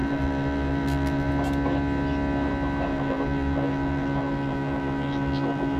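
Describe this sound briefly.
Airbus A320-214's CFM56 turbofan engines heard from inside the cabin during the climb after takeoff: a loud, steady drone with a strong low hum and several steady tones over a low rumble.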